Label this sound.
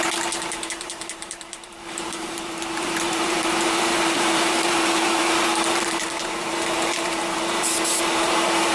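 spray can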